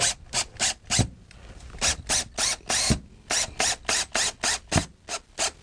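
Cordless drill run in short repeated bursts, about three to four a second, with a brief pause about a second in.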